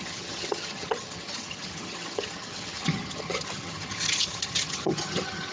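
A knife cutting slices off a fresh apple, with crisp crunching cuts about four seconds in, among a few short light knocks of kitchenware.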